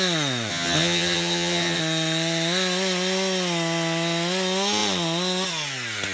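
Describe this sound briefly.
70cc two-stroke chainsaw idling.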